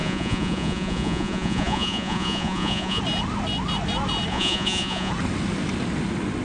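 Motorcycle engines running at low speed in a slow group ride, a steady low rumble close to the bike-mounted microphone. From about two seconds in, a siren wails up and down about twice a second for some three seconds, with short high beeps over it.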